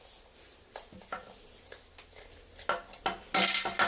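Small clicks of a screwdriver working a screw out of a plastic toilet fill valve, then a clatter of hard knocks with brief ringing near the end as the metal screwdriver and loose screws are set down on the toilet lid.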